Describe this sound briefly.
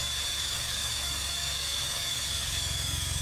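Cordless drill running flat out, spinning a wooden spindle pressed into a wooden hearth board to make a friction fire: a steady high motor whine over the hiss of wood grinding on wood.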